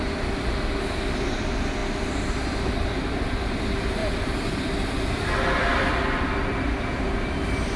Zaochuan Rd., Su'ao Township - Shipyard noise
Shipyard noise, Traffic Sound
Suao Township, Yilan County, Taiwan, 28 July 2014